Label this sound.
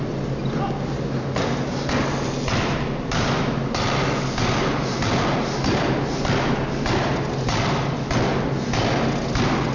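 power hammer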